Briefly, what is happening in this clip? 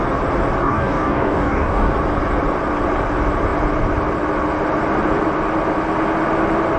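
Wind rushing over the microphone on an e-bike ridden at speed on pavement, with a steady low whine from the bike's electric drive.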